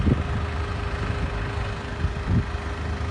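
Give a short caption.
Diesel engines of construction plant, such as tracked excavators, running steadily with a low drone.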